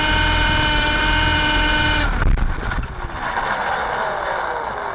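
MJX F639 coaxial RC helicopter's electric motors and rotors whining steadily, heard from its onboard camera. The whine cuts off suddenly about two and a half seconds in, followed by a few knocks and rustling as it comes down on dry leaf litter, with falling tones as the rotors wind down.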